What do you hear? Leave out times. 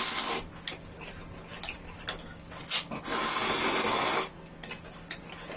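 Buckwheat soba noodles slurped from a bowl of dipping broth.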